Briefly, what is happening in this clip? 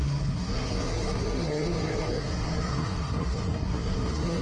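MV Agusta F3 675's inline three-cylinder engine under way at speed, its pitch rising in several short runs as it accelerates, with heavy wind rush on the microphone.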